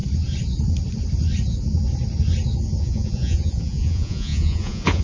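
Insects droning in a steady high-pitched chorus, with a short rising hiss repeating about once a second, over a steady low rumble. A faint click or two near the end.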